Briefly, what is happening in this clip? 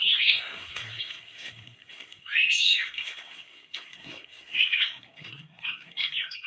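Lutino cockatiel chirping and whistling in short, irregular bursts.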